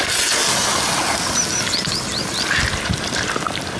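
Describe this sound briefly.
Chicken pieces in a wet masala stirred with a wooden spoon in a clay pot: wet squelching and scraping in irregular swishes, with a couple of sharp knocks of the spoon against the pot.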